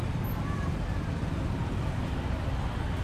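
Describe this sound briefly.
Street traffic of motorbikes and tuk-tuks passing close by: a steady low rumble with no distinct events.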